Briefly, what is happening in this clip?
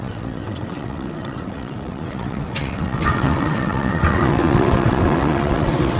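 Street noise.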